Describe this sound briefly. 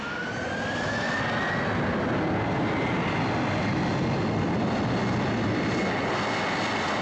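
Boeing 737-800's CFM56-7B turbofans spooling up to takeoff thrust for the takeoff roll: a rising whine that settles into a steady high tone over loud jet noise.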